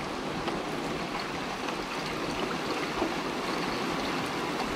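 Steady rain falling, an even hiss with a few scattered drip ticks.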